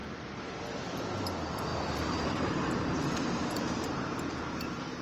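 A vehicle passing: a wide rushing noise that swells from about a second in, peaks in the middle and fades again, over a steady low hum.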